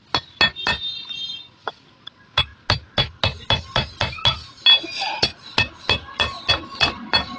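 Hammer striking a wooden-handled steel punch set on bicycle chain links on a steel plate, with a ringing metallic clank. Three blows, a short pause, then a long run of quick blows at about three or four a second, and a few light clinks of chain near the end.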